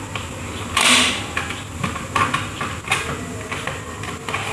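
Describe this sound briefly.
Hard plastic blister packaging being opened.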